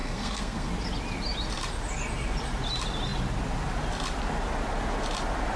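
Outdoor ambience of steady wind rumble on the microphone, with faint birdsong chirping in the first few seconds and a few soft clicks spaced about a second apart.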